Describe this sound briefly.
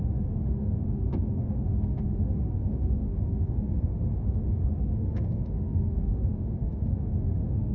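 Steady low rumble of a car driving at speed on an asphalt highway.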